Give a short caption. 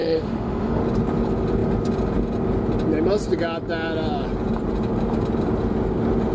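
A vehicle driving a dirt road, heard from inside the cab: a steady engine and road drone.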